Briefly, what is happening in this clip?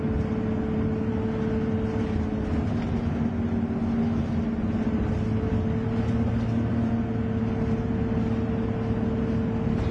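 A motor vehicle engine running steadily with an even hum.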